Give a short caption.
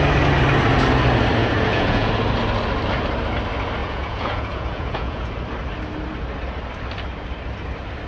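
BR Class 14 diesel-hydraulic locomotive running in slowly along the platform.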